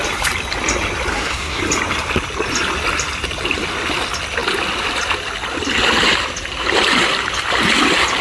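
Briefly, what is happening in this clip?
Muddy pond water splashing and trickling around people wading through it.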